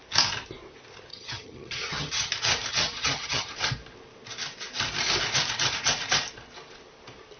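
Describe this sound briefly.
Onion being grated by hand on a stainless steel box grater.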